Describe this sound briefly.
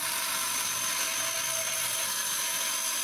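Bench grinder grinding down a metal truck key pressed against the wheel: a steady harsh grinding over the motor's hum.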